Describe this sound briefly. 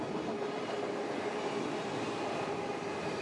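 Freight train passing close by.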